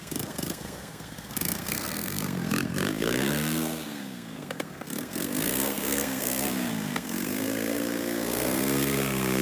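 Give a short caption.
Engines of Honda ATC three-wheelers revving up and easing off again and again, about eight rises in pitch, as they ride on snow.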